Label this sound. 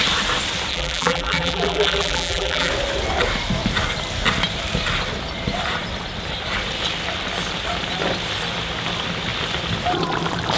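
cooking pot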